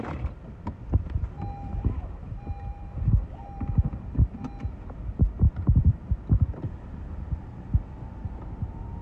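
Gusty storm outflow wind buffeting the microphone through an open car window, in uneven low thumps. Near the end come two sharp clicks, and then a power window motor starts running.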